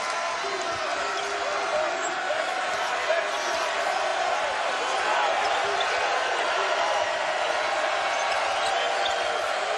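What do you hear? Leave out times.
Steady crowd chatter in a basketball arena, with a basketball being dribbled on the hardwood court.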